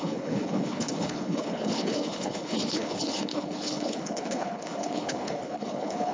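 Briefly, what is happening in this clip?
Paris Métro line 13 train running through a tunnel: a steady rolling rumble with many sharp clicks of the wheels over the rails, and a motor whine that rises slowly.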